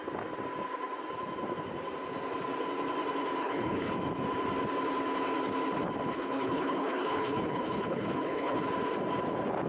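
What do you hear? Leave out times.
Brush sanding machine running, its motors and spinning disc and drum brushes making a steady mechanical whir with a constant high whine.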